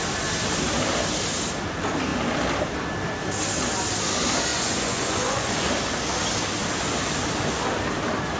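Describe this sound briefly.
Industrial mattress zipper sewing machine running steadily, a continuous hissing whir.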